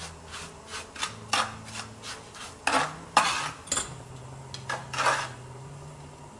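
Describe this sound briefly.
A metal spoon scraping grated orange zest across a bamboo plate and scooping it into a glass clip-top jar, in a run of irregular short scrapes and taps.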